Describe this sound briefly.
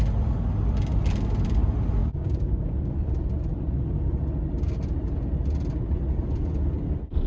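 Fiat Ducato camper van driving on an open road, heard from inside the cab: steady engine rumble and tyre road noise.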